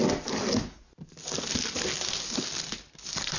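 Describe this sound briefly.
Clear plastic shrink wrap being torn and pulled off a cardboard laptop box, crinkling and crackling in a run of bursts with short pauses between them.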